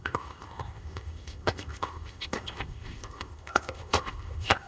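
Pickleball rally: sharp pops of paddles striking a hard plastic pickleball and the ball bouncing on the hard court, about six at uneven spacing.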